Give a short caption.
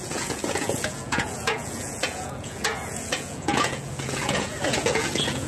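Food frying in a pan while a utensil stirs it, with scattered sharp knocks and scrapes of the utensil against the pan.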